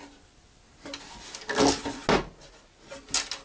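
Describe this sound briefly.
Wooden box lid moved on its freshly mounted hinges.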